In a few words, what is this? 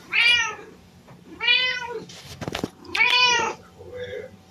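cat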